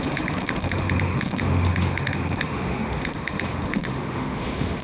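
Quick, irregular taps of typing on a smartphone's on-screen keyboard, several a second.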